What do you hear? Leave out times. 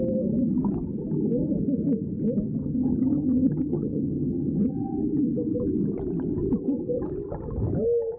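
Gas bubbles from an underwater geyser streaming up from the seabed, heard from underwater.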